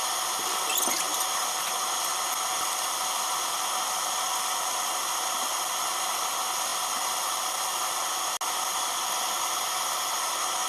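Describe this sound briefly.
Venison slices sizzling on the wire mesh of a tabletop gas grill, mixed with the steady hiss of its gas burner.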